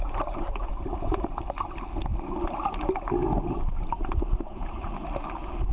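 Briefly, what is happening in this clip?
Muffled underwater sound picked up by a submerged camera: water sloshing and bubbling.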